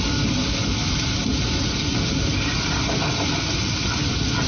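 Wooden spoon stirring thick creamed corn in a cast-iron skillet over a faint steady sizzle of food cooking in the pans, with a small knock of the spoon about a second in.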